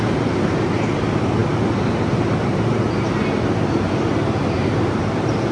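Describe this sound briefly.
JR East E235 series commuter train standing at the platform with its doors open, its onboard equipment humming steadily amid station noise.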